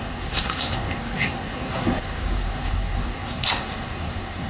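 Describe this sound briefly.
Scattered soft clicks and crinkles of plastic piping bags being squeezed and handled.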